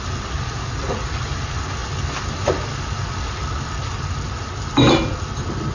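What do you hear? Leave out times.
Marinated beef strips frying in oil in a nonstick pan, a faint steady sizzle over a low hum.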